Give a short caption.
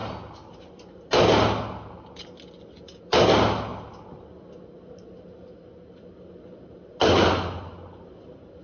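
Gunfire echoing in an indoor shooting range.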